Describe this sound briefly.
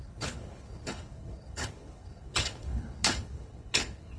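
Long-handled garden hoe working dry, grassy soil in a steady rhythm.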